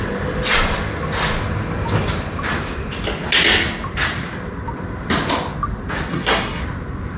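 Irregular light knocks and clicks, roughly one a second, over a low steady rumble.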